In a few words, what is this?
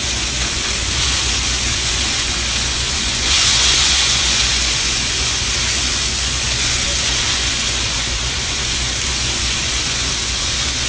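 sizzling steak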